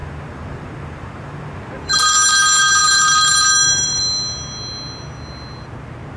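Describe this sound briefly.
A phone ringing.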